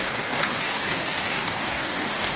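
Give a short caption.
Heavy rain falling.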